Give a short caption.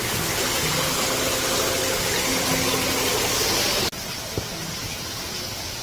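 Running water rushing steadily, with faint voices in the background.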